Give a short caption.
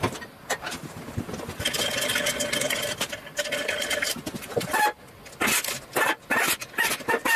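Cordless drill boring through the steel hub of a PTO sheave and its shaft adapter for a bolt, the bit squealing in the metal.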